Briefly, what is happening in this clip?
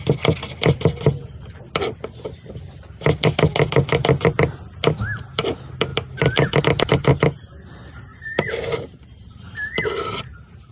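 Birds chirping in the background with scattered clicks and knocks.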